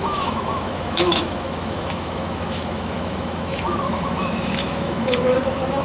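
Insects buzzing in one steady high-pitched drone, with a few light taps, the sharpest just over half a second in.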